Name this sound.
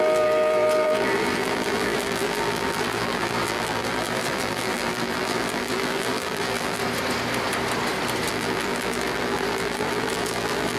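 model train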